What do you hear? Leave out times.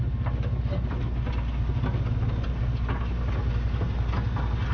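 Vehicle engines running steadily with a low drone: a compact tractor's engine pulling a back blade that grades a dirt road, and the utility vehicle following close behind it.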